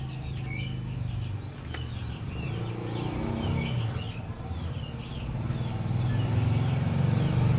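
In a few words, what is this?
birds and engine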